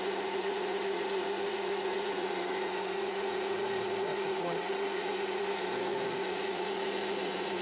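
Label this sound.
thickness planer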